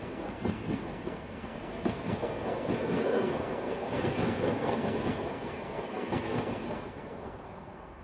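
A passenger express train running past on the adjacent track, its wheels rumbling over the rails. Loudest through the middle, then fading away over the last two seconds as it moves off.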